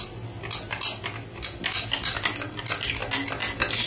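Wire whisk beating thick besan (gram-flour) batter in a glass bowl, its wires ticking against the glass in a quick, irregular run of clicks, several a second. The batter is being beaten until it turns light.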